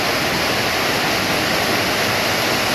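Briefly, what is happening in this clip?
Rain falling steadily: an even hiss with no breaks or separate louder events.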